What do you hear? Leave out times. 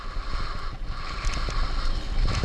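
Mountain bike descending a dirt jump trail at speed.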